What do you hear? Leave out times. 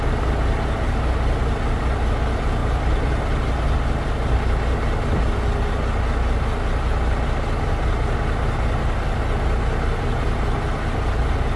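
MAN F2000 35.400 truck's diesel engine running steadily at idle.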